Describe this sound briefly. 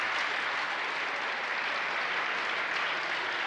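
A large audience applauding steadily, the clapping unbroken and even throughout.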